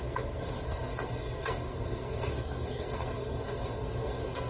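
Wooden spatula stirring chopped bacon in a nonstick pot, knocking against the pot in a few sharp taps, the loudest about one and a half seconds in, over a faint steady sizzle of the bacon starting to fry.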